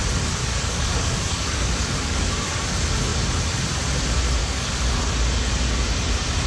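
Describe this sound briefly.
Loud, steady rush of water from an indoor rainforest exhibit's waterfall running hard during its simulated rainstorm, with a deep rumble underneath.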